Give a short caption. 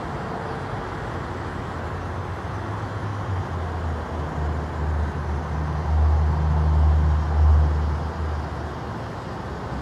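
Street traffic noise.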